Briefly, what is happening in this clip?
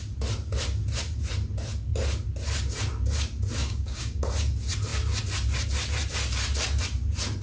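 Badger hair shaving brush rubbing sandalwood glycerin soap lather onto the face, a faint soft scrubbing in quick repeated strokes.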